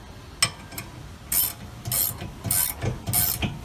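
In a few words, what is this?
ratchet wrench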